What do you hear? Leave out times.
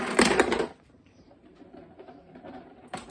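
Irregular plastic clicking and clattering from a toddler's plastic ball-drop tower and its plastic balls as a dog noses and shoves it.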